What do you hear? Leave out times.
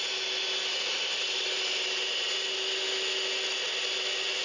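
Paula Deen Family Collection electric stand mixer running steadily at one speed, its beaters churning mashed sweet potatoes with added sticks of butter for pie filling. A constant motor hum with one steady tone under it.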